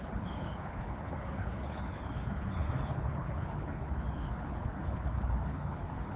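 Steady low outdoor rumble with several faint, short, falling bird chirps scattered through it.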